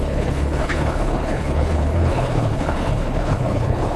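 Motorcycle engine running at low revs, its low rumble shifting slightly in pitch as the bike rolls down a rough dirt trail, with a steady rushing noise over it.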